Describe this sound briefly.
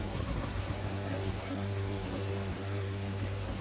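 Polaris MSX 150 personal watercraft running at speed, its engine a steady drone under heavy wind noise on the microphone and water rushing along the hull.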